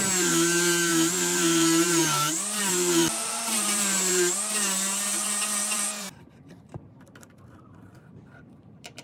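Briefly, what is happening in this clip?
Angle grinder with a disc cutting into a pine board, its motor pitch dipping each time the disc bites the wood.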